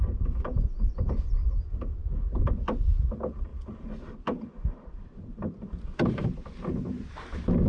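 Irregular hollow knocks and clatter from a person crouched in a canoe resting on the ground, handling gear against the hull, with heavier thumps near the end as he gets up and stands in the canoe.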